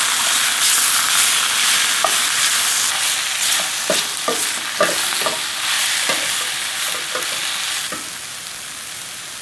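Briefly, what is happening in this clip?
Squid and vegetables sizzling in hot oil in a stainless steel pan while a wooden spoon stirs and scrapes through them, with scattered knocks of the spoon against the pan.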